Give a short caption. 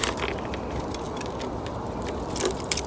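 Irregular sharp clicks and taps over a steady low background hum, as of small birds such as sparrows and doves pecking at seed.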